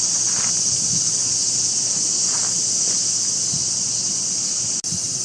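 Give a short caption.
A steady, high-pitched chorus of insects buzzing without a break.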